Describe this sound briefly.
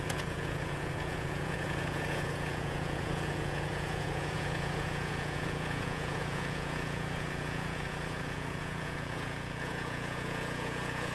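REDVERG RD-SB60/950BS-E petrol snowblower running steadily under load, its engine holding an even pitch while the auger and impeller throw snow out of the chute.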